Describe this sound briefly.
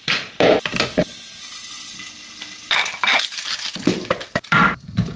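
Food-prep sounds at plastic mixing bowls.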